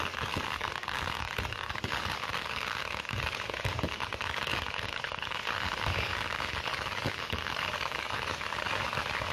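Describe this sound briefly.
Ground-level festival fireworks going off in a dense, unbroken barrage of bangs and crackling.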